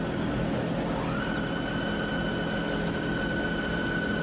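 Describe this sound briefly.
Spindle of a Doosan DBC130II CNC horizontal boring mill running with a high steady whine over a steady low machine hum.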